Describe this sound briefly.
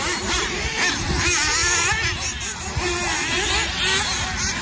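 Several nitro RC off-road cars racing together. Their small glow-fuel two-stroke engines whine, rising and falling in pitch as they accelerate and lift through the corners.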